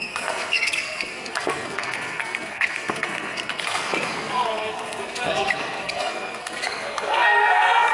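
Badminton doubles rally: sharp racket hits on the shuttlecock and shoes squeaking on the court floor, over spectators' voices. Near the end the crowd shouts and cheers as the rally ends.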